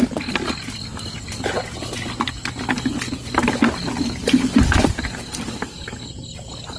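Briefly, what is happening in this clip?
Insects trilling steadily in a high, rapid pulse.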